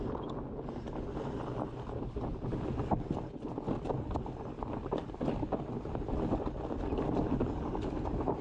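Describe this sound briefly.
Mountain bike rolling over a dirt trail: steady tyre rumble on the dirt with frequent rattles and knocks as the bike jolts over bumps, and some wind on the microphone.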